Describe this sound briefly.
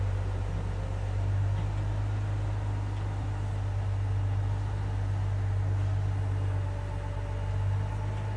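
Steady low mechanical drone of a Boeing 777-300ER being pushed back, heard right at the nose gear and tug, with no clear rise or fall in pitch.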